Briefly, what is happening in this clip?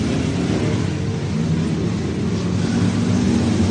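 A field of winged crate sprint cars' engines running together around a dirt oval, heard at a distance as a steady engine drone whose pitch rises and falls as the cars work through the corners and straights.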